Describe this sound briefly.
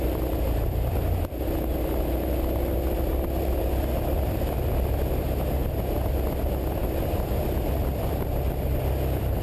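Motorcycle engine heard from the rider's own bike while riding, its pitch rising and falling as it revs through the gears, under steady wind and road noise.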